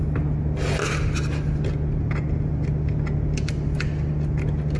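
Light metallic clicks and taps as the small rollers and vanes of a Garrett GT17 turbo's variable-geometry vane ring are handled and fitted, with one clearer click about a second in. A low steady hum runs underneath.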